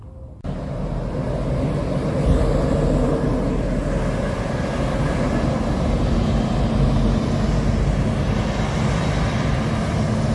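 Road traffic: a heavy vehicle's engine running steadily with a low rumble. It cuts in suddenly about half a second in.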